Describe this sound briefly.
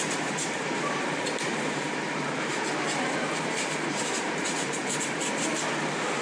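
Kitchen knife blade scraping along a raw carrot as it is peeled in the hand: a run of faint, quick, irregular scraping strokes.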